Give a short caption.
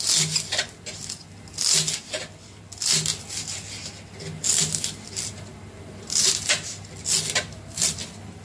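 Kitchen knife chopping green onions on a plastic cutting board.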